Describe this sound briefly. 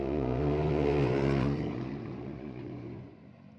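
Yamaha XMAX300 scooter's single-cylinder engine through a PR2 aftermarket exhaust, passing on the road: a low engine hum.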